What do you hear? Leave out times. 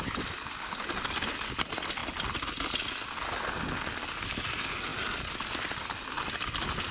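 Mountain bike being ridden over rocky dirt singletrack: a continuous crackling and rattling of tyres on dirt and rocks and the bike clattering, with a steady low rumble of wind on the microphone.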